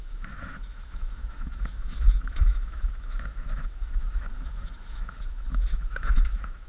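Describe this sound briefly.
Wind buffeting a helmet-mounted action camera's microphone on a fast mountain-bike ride over a dirt trail, with irregular knocks and rattles from the bike going over bumps, and a faint steady whine underneath.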